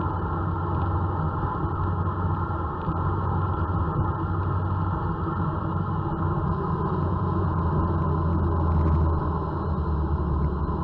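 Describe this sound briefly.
Wind rushing over the bike-mounted camera's microphone during a high-speed road-bike descent.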